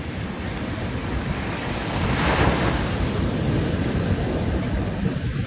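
Ocean surf breaking over a rocky reef ledge, with one big wave crashing and throwing up spray about halfway through. Wind buffets the microphone.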